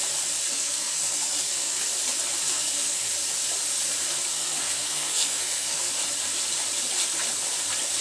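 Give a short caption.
Tap water running steadily into a bathtub.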